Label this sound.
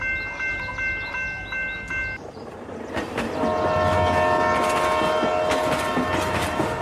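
train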